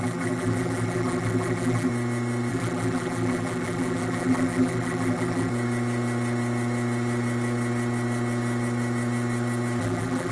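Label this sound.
espresso machine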